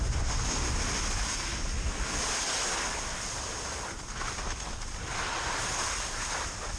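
Wind rushing over a GoPro's microphone as a skier goes downhill, with a low buffeting rumble at first, and the hiss of skis sliding and turning on snow that swells loudest about two and a half seconds in and again near the end.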